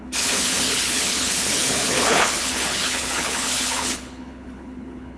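Compressed-air blow gun blowing sawdust off a CNC router's bed: one steady, loud hiss lasting about four seconds, then cutting off sharply. A faint low hum runs underneath.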